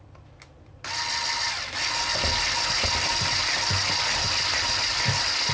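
Electric mixer with a wire whisk attachment whipping thick, hot milk pudding in a steel pot. It starts about half a second in, runs with a steady whine for about five seconds, then stops.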